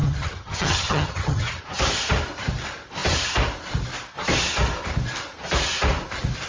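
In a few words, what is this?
jumping footsteps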